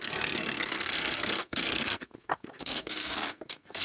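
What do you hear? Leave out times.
Steel wire-rope strands clicking and rattling against one another and a square steel tube canister as they are packed in by hand, with several stretches of gritty rustling.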